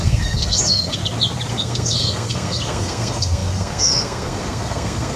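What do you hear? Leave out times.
Male common linnet singing.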